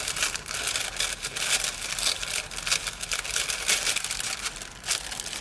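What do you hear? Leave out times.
Close-up paper handling.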